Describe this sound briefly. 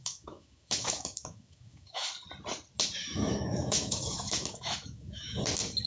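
Small open wood fire crackling, with a stick prodding and shifting the burning wood, dry leaves and corn husks. Irregular sharp snaps and clicks.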